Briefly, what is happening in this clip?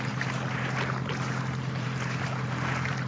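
A small sailboat's motor runs steadily at low revs.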